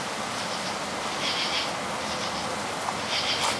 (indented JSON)
{
  "title": "New River, NC, USA - Howards Knob",
  "date": "2015-09-23 15:10:00",
  "description": "Overlook on Howards Knob: Wind blowing, crickets, beautiful fall day.",
  "latitude": "36.23",
  "longitude": "-81.68",
  "altitude": "1328",
  "timezone": "America/New_York"
}